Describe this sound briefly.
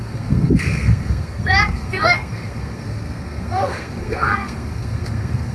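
A child's voice in short, high shouts and exclamations, coming in a few separate bursts over steady outdoor background noise.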